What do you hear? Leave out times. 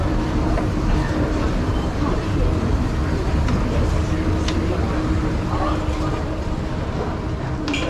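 A moving escalator's steady low rumble and hum, with the murmur of shoppers' voices over it.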